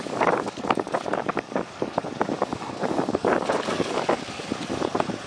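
Wind buffeting the microphone and water splashing against a small fishing boat, with irregular splashes as a hooked fish thrashes at the surface.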